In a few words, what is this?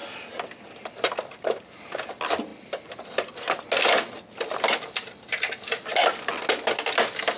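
projector parts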